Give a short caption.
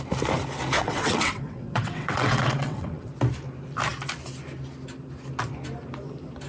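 Cardboard box and plastic packaging of a toy remote-control car being opened and unpacked by hand.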